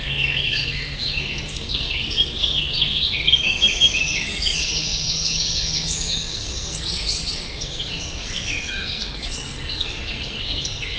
Soundscapes > Nature
250418 10h28 Gergueil West ORTF
Subject : Forest ambience west of Gergueil. Date YMD : 2025 04 18 near 10h28 Location : 47.2381430731398, 4.801396961323667 , Gergueil 21410, Côte-d'Or, Bourgogne-Franche-Comté. Weather : Half grey, half clear sky 11°C ish, small breeze. Processing : Trimmed and Normalized in Audacity. Notes : I was behind the mic when recording. May hear a tad human noise here and there.
FR-AV2, Forrest, field-recording, Bourgogne-Franche-Comte, April, Environment, Birds, NT5, Gergueil, Rode-NT5, Nature, 21410, Forest, Bird, ORTF, Tascam, country-side, 2025, France, Cote-dor, windless